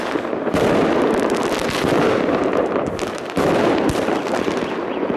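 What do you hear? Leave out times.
New Year fireworks going off overhead.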